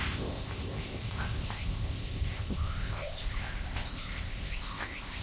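Woodland ambience: a steady high drone of insects, with short bird chirps scattered through it and a low rumble underneath.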